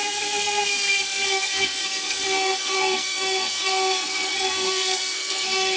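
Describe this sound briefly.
Foredom flex-shaft rotary tool spinning a burr against catalpa wood: a steady high whine with grinding of the burr on the wood.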